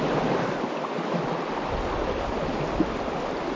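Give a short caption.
River water rushing steadily.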